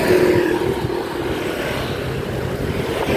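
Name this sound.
motor scooter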